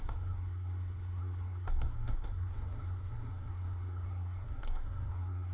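Computer mouse clicks: four short, sharp clicks a second or more apart, each a quick double tick of button press and release, over a steady low electrical hum.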